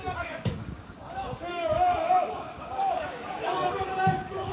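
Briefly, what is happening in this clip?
Men's voices shouting and calling across an outdoor football pitch, with long drawn-out calls.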